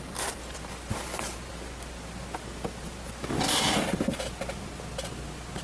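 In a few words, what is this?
clicks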